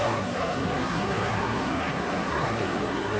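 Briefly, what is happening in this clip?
A racing vehicle's engine running hard under acceleration.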